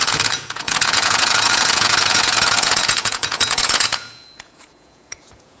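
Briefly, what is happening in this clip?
Pneumatic impact wrench hammering on the screw of a C-frame ball joint press, forcing the old upper ball joint out of the steering knuckle.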